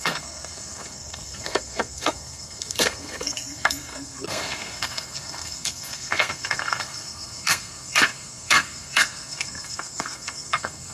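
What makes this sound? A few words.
knocking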